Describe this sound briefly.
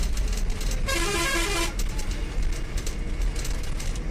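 Steady low rumble of a moving bus's engine and tyres on a rough dirt road, heard from inside the cabin.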